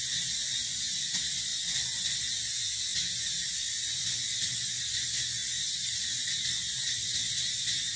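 A steady, high-pitched insect chorus.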